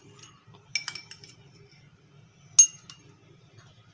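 A metal spoon clinking against cut-glass dessert cups as crushed biscuit is spooned in: a few light taps about a second in, then one sharp, ringing clink near the end.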